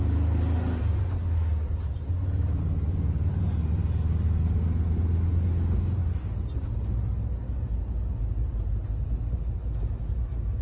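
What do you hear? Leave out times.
Volkswagen Bus camper driving, heard from inside the cabin: a steady low engine drone over road noise.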